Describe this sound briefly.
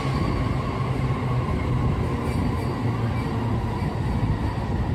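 E231 series electric commuter train pulling into a station platform and slowing, with a steady heavy rumble of wheels and running gear and faint tones from its drive.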